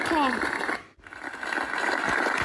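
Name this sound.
crowd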